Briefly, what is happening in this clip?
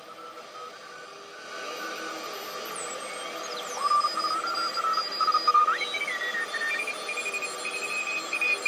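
Homemade regenerative shortwave receiver in self-oscillating mode, its loudspeaker giving static and beat-note whistles as it is tuned across SSB and CW signals.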